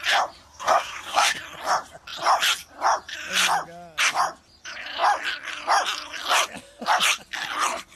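Chihuahuas barking sharply and rapidly, about two barks a second, with a longer wavering call about three and a half seconds in.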